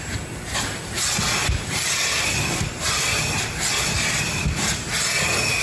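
Car wash vacuum sucking through its wide hose as the nozzle is worked over a car's floor and seats: a rushing hiss that surges and dips irregularly, with a few dull knocks. A steady higher whine comes in near the end.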